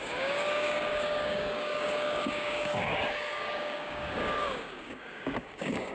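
KTM 300 XC-W two-stroke dirt bike engine revving up and held at steady revs for about four seconds, then dropping back, with a knock about two and a half seconds in.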